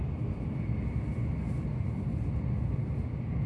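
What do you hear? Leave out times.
Steady low rumble of a Tokaido Shinkansen train running at speed, heard from inside the car, with a faint steady high whine over it.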